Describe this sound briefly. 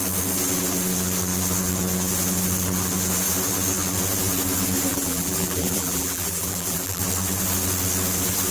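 Handheld ultrasonic cleaner running with its probe in flowing water: a steady, buzzy electrical hum with several evenly spaced overtones, over a constant hiss of running, bubbling water.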